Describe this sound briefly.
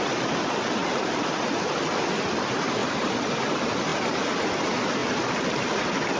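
Woodland stream running fast over rocks: a steady rushing wash of water spilling over a low rock ledge close by.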